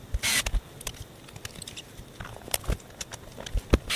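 A screwdriver driving screws into the plastic case of a Fluke 73 multimeter during reassembly: faint scattered clicks and a few short scratchy rasps, the clearest about half a second in and around four seconds in.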